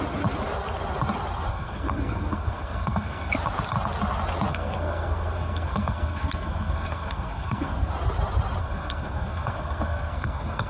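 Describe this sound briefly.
Irregular sharp clicks and ticks, a few much louder than the rest, over a steady low rumble and a faint hiss.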